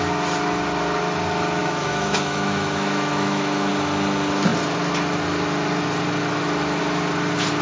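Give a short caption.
Paper plate press machine running: a steady hum from its electric motor with three sharp clicks.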